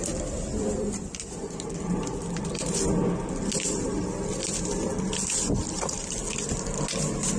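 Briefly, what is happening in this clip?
Dry aerial roots and fibres of a weeping fig being torn and snapped off a stone wall: irregular sharp snaps and crackles over rustling.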